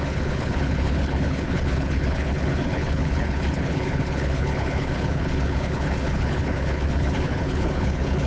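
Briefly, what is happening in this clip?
Diesel locomotive hauling a loaded sugar cane train, its engine running with a steady low drone.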